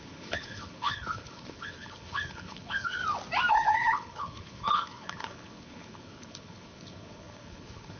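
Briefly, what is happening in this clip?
Sled dog whining in high-pitched, wavering cries.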